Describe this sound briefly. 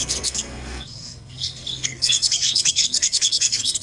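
Sogon songbird singing.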